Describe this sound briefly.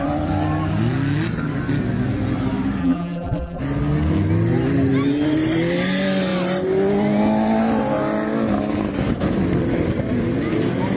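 Several stock-car engines revving hard at once, their pitches rising and falling as the cars accelerate and lift off.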